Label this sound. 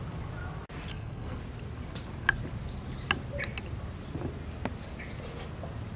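spoon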